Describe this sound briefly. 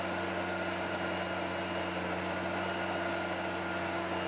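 LP-gas (propane) engine of an Advance Tiger Cat ride-on floor sweeper running steadily at constant speed, a steady engine hum with a faint high whine over it.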